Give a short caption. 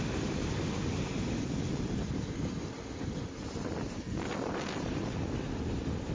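Steady rush of wind and road noise from a vehicle travelling along a highway, with wind buffeting the microphone.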